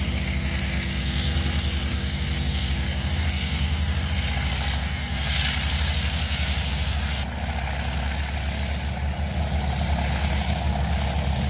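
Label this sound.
engine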